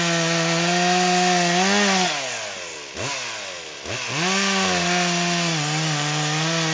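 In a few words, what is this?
chainsaw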